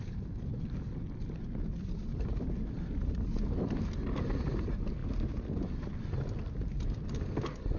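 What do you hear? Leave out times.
Wind rushing over the camera microphone as a GT Force Pro mountain bike rolls fast down a dirt trail covered in dry leaves, with tyre noise and the bike knocking and rattling over bumps.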